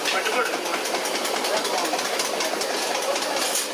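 Indistinct background voices over a steady din of clatter and clicks.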